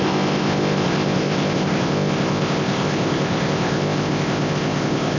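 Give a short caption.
Single-engine float plane's engine and propeller droning steadily in level cruise: a constant low hum over an even rush of airflow noise.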